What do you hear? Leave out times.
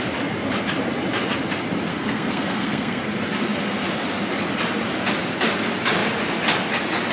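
Intermodal freight train's container wagons rolling past with a steady rumble of wheels on rail.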